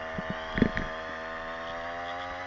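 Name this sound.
scooter engine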